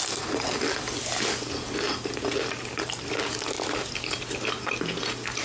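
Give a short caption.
Close-miked eating: wet chewing with many small mouth clicks and crackles as crispy battered onion rings and cheesy chili fries are bitten and chewed.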